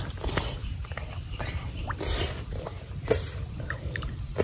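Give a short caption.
A hand sloshing and squelching through shallow muddy water and soft mud, in short, irregular wet splashes.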